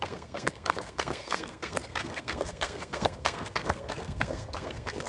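Footsteps on a paved path, about two steps a second, with the handheld phone jostling as it is carried.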